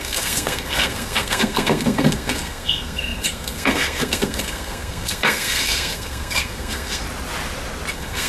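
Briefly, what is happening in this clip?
Kitchen knife slicing fried halloumi on a plastic cutting board.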